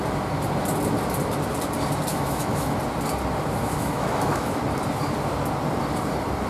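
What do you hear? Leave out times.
Inside a coach of a Class 43 HST at speed: the steady rumble of wheels running on the rails.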